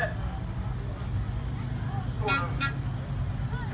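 Vintage truck's engine running steadily as it drives slowly past. A little past halfway come two short horn toots, about a third of a second apart.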